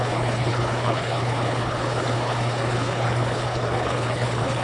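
A pot of instant ramen simmering on an electric cooktop: soft bubbling over a steady low hum.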